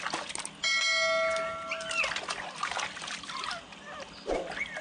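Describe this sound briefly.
Water splashing and trickling in a plastic basin as hands rinse a small puppy.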